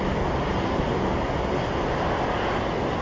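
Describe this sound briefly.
Jet engine noise of a Boeing 747-400 freighter landing and rolling out on the runway.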